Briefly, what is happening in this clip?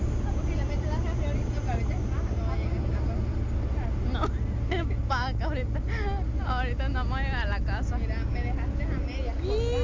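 Inside a moving bus: a steady low engine and road rumble, with passengers' voices talking over it.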